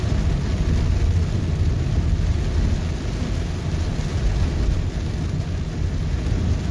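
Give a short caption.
Heavy rain on a moving car, heard from inside the cabin: a steady wash of rain on the roof and windshield over a low, continuous rumble of road and engine noise.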